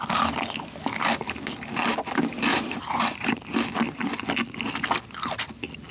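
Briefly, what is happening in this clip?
Close-miked biting and chewing of a thick cream-filled pineapple macaron (ttungcaron), with a run of irregular crisp crunches from the shell and the crunchy bits in the filling.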